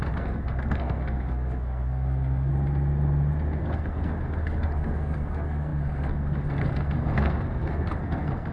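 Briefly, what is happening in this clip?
Daihatsu Feroza 4x4 driving slowly over a dirt and grass track: a steady low engine drone under the rumble of tyres on the track. There are scattered knocks and rattles.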